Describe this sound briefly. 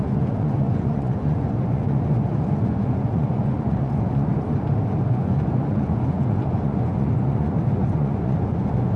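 Steady cabin noise of an Airbus A330-300 climbing out after takeoff: the engines and rushing air heard from a window seat as a loud, even, low rumble that never lets up.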